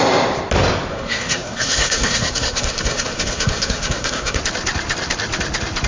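Two sharp knocks near the start, then a cocktail shaker being dry-shaken without ice, the lemon juice, amaretto and egg white sloshing inside in quick, even strokes.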